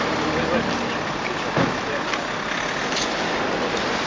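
Street ambience: a vehicle engine running under the murmur of a crowd talking, with a brief knock about two seconds in.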